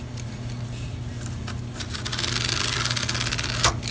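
A marker drawn along a steel ruler across corrugated cardboard, a soft scratchy stroke in the second half that ends with a short click, over a low steady hum.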